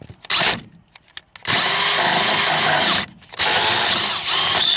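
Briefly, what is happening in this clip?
Power drill boring a large twist bit through a 2x4 in about seven stop-start runs.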